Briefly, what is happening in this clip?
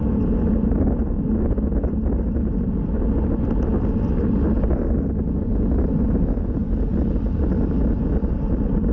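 Wind rushing over a bicycle-mounted camera's microphone at about 30 mph, mixed with tyre noise on asphalt: a loud, steady noise.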